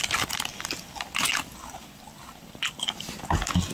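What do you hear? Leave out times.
Close-up crunching and chewing of a crunchy sweet snack.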